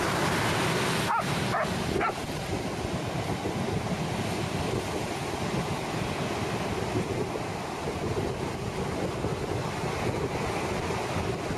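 Surf breaking steadily on the shore, with wind on the microphone. About one and a half seconds in, a dog barks three times in quick succession.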